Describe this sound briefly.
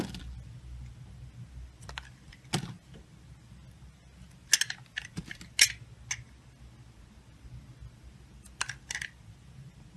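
Snap-off utility knife blade slicing and shaving a bar of translucent soap.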